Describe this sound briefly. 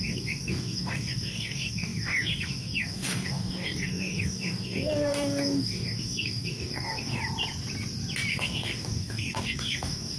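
Broiler chickens clucking, with short squawks scattered through and many brief high chirps, as they are caught and put into a cage for the night. A steady high insect drone runs underneath, with a few sharp knocks.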